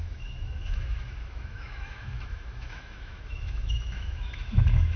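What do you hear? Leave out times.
Badminton hall noise: sport shoes squeaking on the wooden court floor and shuttlecocks being struck on the surrounding courts, over a low rumble.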